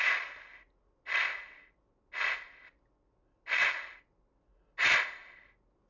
Sound effects > Objects / House appliances
Steam chuffs, poofs or dragon puffs simulated using an Acme Windmaster.